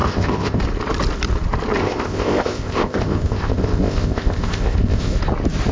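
Mountain bike rattling and clattering down a loose, rocky trail, with many sharp knocks from the tyres and frame over the rocks under a constant rumble. Wind buffets the microphone.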